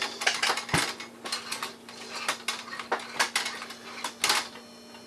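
Irregular metallic clinks, knocks and rattles as the chrome body and parts of a 1936 General Electric model 600 toaster are handled and worked at by hand. The sharpest knocks come about half a second in and about four seconds in.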